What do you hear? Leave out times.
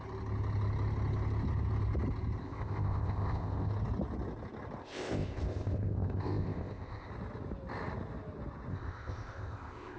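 Heavy diesel truck running with a deep rumble.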